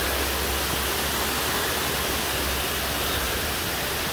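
Steady, even rushing of distant falling water, with a low rumble underneath.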